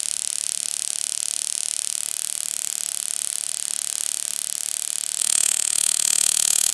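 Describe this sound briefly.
Homemade mini spark-gap Tesla coil, powered by a mosquito-swatter's 3 V to 6000 V module, running with a steady high-pitched buzzing hiss from its spark gap and arcs.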